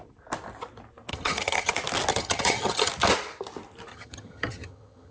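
Clear plastic packaging insert crinkling and crackling as it is handled to pull a vinyl figure out of it, with one sharper crack about three seconds in.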